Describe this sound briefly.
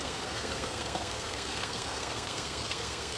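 Steady trickling and splashing of water from a small garden-railway rock waterfall.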